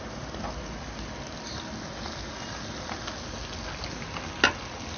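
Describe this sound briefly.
Pieces of aara (snake) fish shallow-frying in oil on a flat tava: a steady sizzle with scattered small crackles.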